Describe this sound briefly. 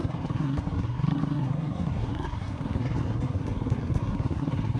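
2019 Beta 300RR Race Edition's two-stroke single-cylinder engine running under varying throttle while riding a dirt trail.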